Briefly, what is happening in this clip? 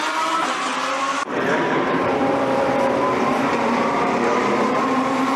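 GT3 race car engines at high revs on track.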